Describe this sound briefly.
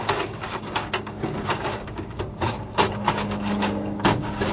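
Electrical wire being pulled back through a hole in a Jeep hood's inner panel: irregular scraping and light clicks as the wire and its connectors rub and tap against the hood.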